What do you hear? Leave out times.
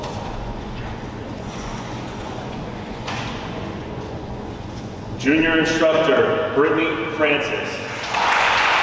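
An audience applauding in a large hall. The clapping swells just after a name is called, fades out.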